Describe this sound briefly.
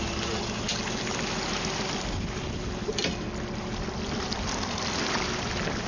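Fishing boat's engine running steadily under a rushing haze of wind on the microphone and water noise.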